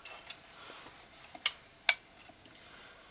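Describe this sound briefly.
Philips record player's automatic tone-arm mechanism clicking several times as the arm lifts and swings over the record.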